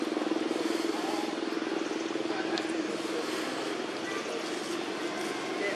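A steady low hum from a running engine, with outdoor background noise.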